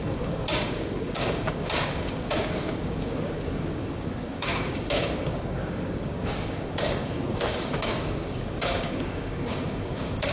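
About a dozen short, sharp clicks and taps at irregular intervals, over a steady low background hum.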